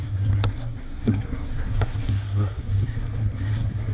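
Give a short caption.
Merida One-Sixty mountain bike riding down rough trail: a steady low wind rumble on the microphone, with sharp knocks and rattles from the bike now and then.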